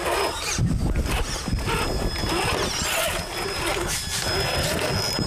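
A Traxxas TRX-4 RC crawler's electric motor and gears whine in uneven bursts, rising and falling in pitch, as the truck creeps over wooden planks, with scattered knocks and scrapes. A low rumble comes in about a second in.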